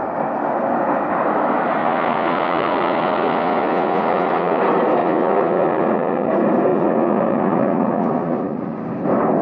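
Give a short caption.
Jet noise from the Red Arrows' BAE Hawk T1 trainers and their Rolls-Royce Turbomeca Adour turbofans as they fly the display overhead.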